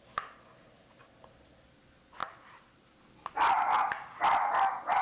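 A few light knife taps on a plastic cutting board as potatoes are sliced into wedges, then a dog barks three times in quick succession in the second half.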